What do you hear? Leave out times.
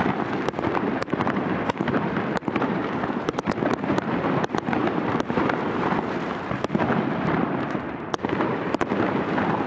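Fireworks display.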